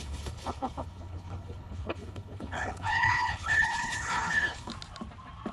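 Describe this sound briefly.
Chickens clucking.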